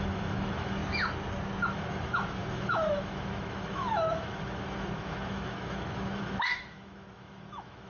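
Shih Tzu whimpering: a string of short, high whines, each sliding down in pitch, about one every half second to second. Near the end a sharp click cuts in, and two fainter whines follow over a quieter background.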